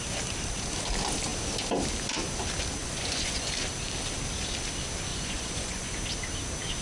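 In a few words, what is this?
knocks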